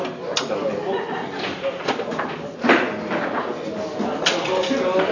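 Sharp clacks of a foosball being struck and rods knocking on a Rosengart table during a rally, about six irregular hits, over background chatter.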